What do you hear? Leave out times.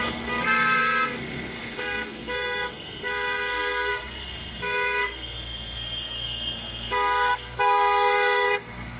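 A convoy of tractors driving past with their diesel engines running.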